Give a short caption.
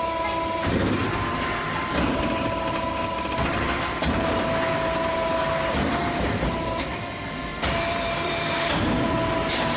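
Pneumatic duct folding machine on an HVAC duct production line bending a galvanized steel sheet into an L-shaped duct half. A steady motor whine switches on and off repeatedly.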